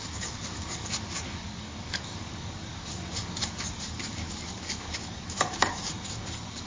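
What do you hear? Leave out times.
Paintbrush scrubbing and dabbing over model rock castings: a quick run of short, scratchy strokes.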